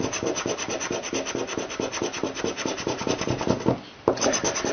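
Wooden scraper scratching the latex coating off a paper lottery scratch card in faint, rapid back-and-forth strokes, with a short pause about four seconds in.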